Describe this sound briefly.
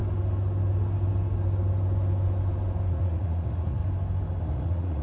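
Steady low rumble of a moving road vehicle's engine and tyres, heard from inside the cabin, with a faint constant hum above it.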